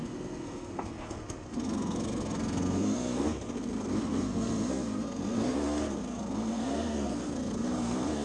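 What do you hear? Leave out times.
Motocross bike engine revving up and falling back again and again as it is ridden hard.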